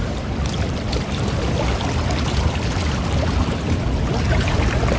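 Steady waterside noise of wind and water, heaviest in the low end, with no clear engine or voice.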